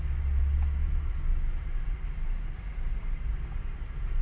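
Low rumble of a car's engine and road noise heard inside the cabin while driving, steady and easing slightly after about a second and a half.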